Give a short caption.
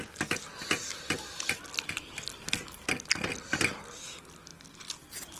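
Close-miked eating sounds of chole bhature eaten by hand.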